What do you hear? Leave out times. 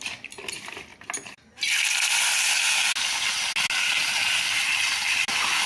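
Small whole fish shallow-frying in hot oil in a pan. A few short clicks come first.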